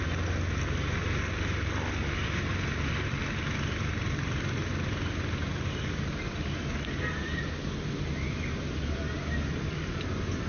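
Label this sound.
engine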